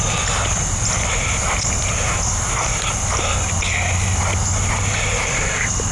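Footsteps walking across grass, an irregular run of soft thuds.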